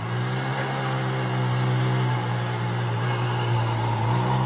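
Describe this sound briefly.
Ferrari 812 Superfast's 6.5-litre V12 idling steadily right after start-up, with a deep, even exhaust note.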